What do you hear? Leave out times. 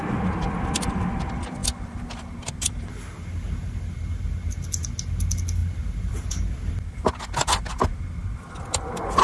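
Gateron Brown mechanical key switches being pressed into the hot-swap plate of a Womier K87 keyboard: irregular sharp plastic clicks and snaps, two of them much louder, between stretches of soft handling and rubbing noise.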